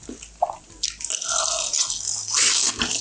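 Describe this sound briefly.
Close-miked chewing and biting of raw yellowtail sashimi eaten in wraps of dried seaweed and fresh greens.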